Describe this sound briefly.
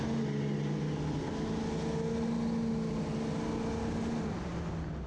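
Diesel pickup truck engine under hard acceleration, its pitch climbing in steps as it shifts.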